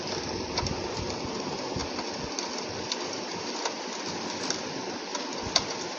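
Rain on a window pane: a steady hiss with scattered sharp taps of single drops, one louder tap near the end.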